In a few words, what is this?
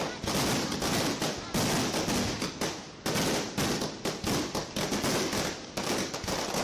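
fireworks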